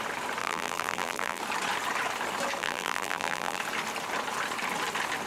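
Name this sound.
running water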